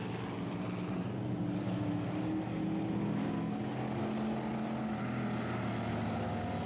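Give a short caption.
Several dirt-track race car engines running laps at once, their pitch rising and falling as the cars accelerate and ease off around the oval.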